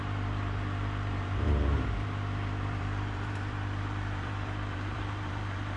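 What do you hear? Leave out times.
Steady electric hum with a low buzz and a hiss underneath.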